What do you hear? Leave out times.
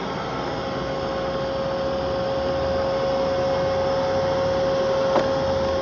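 Neato robot vacuum running on carpet: a steady motor hum with a high whine over the suction hiss, and a few faint ticks along the way.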